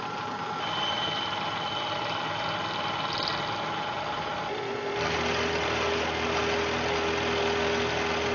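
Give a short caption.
Vertical milling machine running as an end mill cuts an aluminium block and a small drill bores holes in it, with a steady motor hum.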